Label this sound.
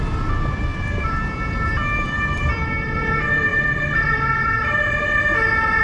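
siren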